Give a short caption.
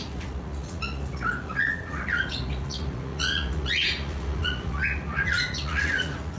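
Cockatiels and lovebirds calling.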